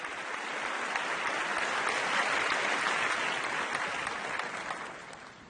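Applause that swells in from silence and fades away again.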